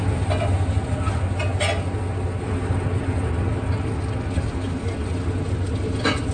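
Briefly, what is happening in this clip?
Metal spatulas scraping and tapping on a large flat griddle as noodles are tossed and fried, with a few sharp clinks.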